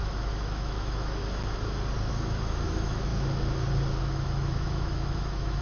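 Steady low background rumble and hum, with no speech. The hum grows a little stronger in the middle.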